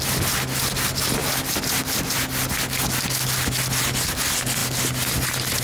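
Side of a crayon rubbed back and forth across paper taped over a gravestone: an even run of quick scratchy strokes, several a second.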